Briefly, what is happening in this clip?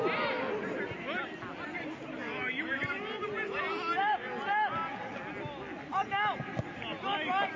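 Players and spectators shouting and calling on a soccer field, several voices overlapping throughout.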